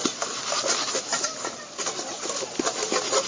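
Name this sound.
knife scraping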